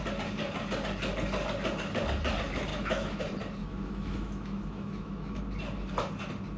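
Pen scratching across paper in quick drawing strokes, a busy run of short scratches and ticks that thins out about halfway, with one sharper tick a little later. A low steady hum sits underneath.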